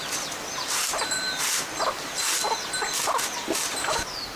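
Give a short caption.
A flock of chickens clucking while they feed, with many short ticks and a high ringing tone that comes and goes.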